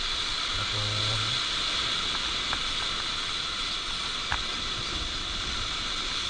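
Sea surf washing over a rocky shore, a steady hiss of waves, with a short low hum about a second in and a few faint clicks.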